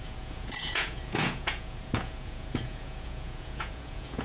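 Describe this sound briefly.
A few light clicks and taps from hands handling things at a kitchen table.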